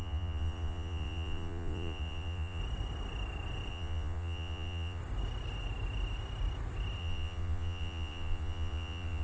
Rheinufer / An der Schanz, Köln, Deutschland - Italian tree crickets, traffic
Köln, at the river Rhein, italian tree crickets, other crickets, cat traffic, drone of a ship passing-by
World Listening Day 2019
(Sony PCM D50, DPA4060)
Regierungsbezirk Köln, Nordrhein-Westfalen, Deutschland, 18 July 2019